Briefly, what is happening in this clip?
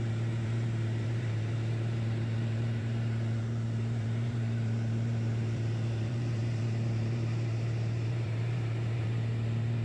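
Aircraft engine running steadily, heard inside the cabin as a loud, even low hum with a rushing hiss of airflow over it.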